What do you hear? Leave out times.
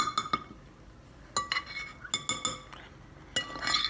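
Metal fork clinking and scraping against a china dinner plate while cutting pieces off a burrito: about a dozen short, ringing clinks in small clusters, with a couple of brief scrapes.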